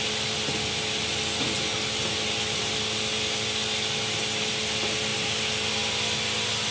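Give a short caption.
Coil nail collating machine running: a steady mechanical whir with several constant hum tones under a strong high hiss.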